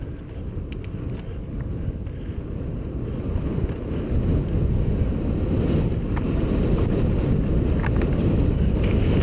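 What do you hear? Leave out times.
Wind buffeting the microphone of a mountain bike's on-board camera, mixed with the rumble of the tyres rolling fast over dirt and gravel.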